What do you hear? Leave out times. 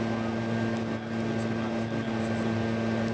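Small two-stroke handheld gas leaf blower running steadily at constant speed, an unbroken engine-and-fan drone.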